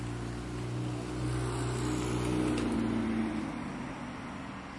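A motor vehicle's engine running, growing louder in the middle and then fading, with its pitch dropping near three seconds in, as a vehicle passes by.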